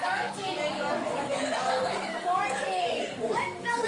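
A group of children and adults talking over one another in a lively, overlapping chatter.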